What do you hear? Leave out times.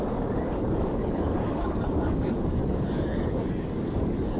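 Steady wind buffeting the microphone, with the voices of a crowded beach beneath it.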